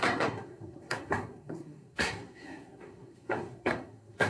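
Footsteps on a corrugated metal roof: a string of sharp, irregular bangs, several of them in quick pairs.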